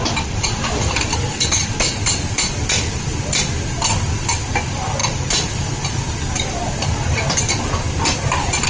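Metal spatulas clacking and scraping on a flat-top griddle, sharp clinks coming quick and irregular from about one and a half seconds in, over the steady sizzle of scallops and octopus frying in oil.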